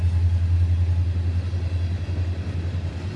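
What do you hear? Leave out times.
Norfolk Southern freight train with diesel locomotives approaching and passing close by. The engine drone grows steadily louder and peaks as the locomotives go past.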